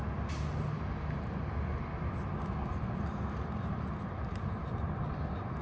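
A steady low rumble of background noise, with a few faint light clicks from a small screwdriver and a plastic terminal plug being handled as a wire is fitted.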